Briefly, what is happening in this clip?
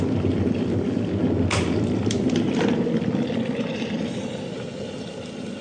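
Electric kettle boiling water: a steady rushing, bubbling noise broken by a few sharp clicks.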